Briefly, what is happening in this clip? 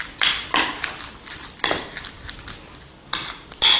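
A metal utensil stirring a thick crab filling in a ceramic bowl, clinking and tapping against the bowl in short, irregular clicks.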